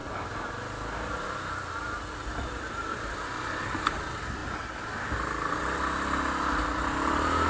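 Motorcycle engine running as the bike pulls away and rides along the street, with wind and road noise on the rider's camera microphone. A single sharp click comes about halfway, and the engine gets louder over the last couple of seconds.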